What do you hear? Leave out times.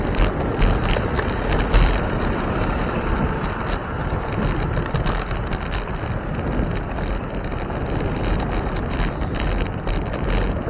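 Wind buffeting the microphone of a camera riding on a moving bicycle, over steady low road and tyre rumble.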